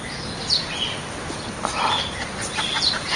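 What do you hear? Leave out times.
Welsh Terrier and Airedale Terrier puppies play-fighting, making small whining and yipping sounds among many quick, high-pitched chirps.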